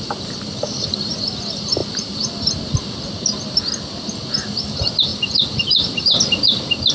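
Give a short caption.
Birds calling in quick runs of high chirps, repeated throughout.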